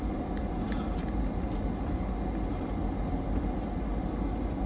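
Four-wheel drive's engine running with a steady low rumble, with a few light clicks or rattles in the first second or so.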